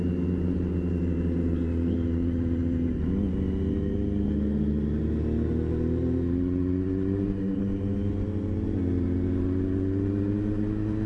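Motorcycle engine heard from the rider's seat, running steadily under throttle on a winding road; its pitch dips briefly about three seconds in, then climbs slowly as the bike accelerates.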